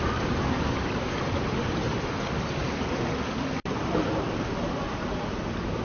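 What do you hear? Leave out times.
Hess Swisstrolley 5 articulated electric trolleybus passing close by on cobblestones.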